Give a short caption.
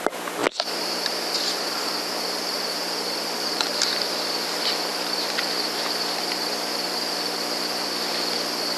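Steady high chirring of night insects in a field.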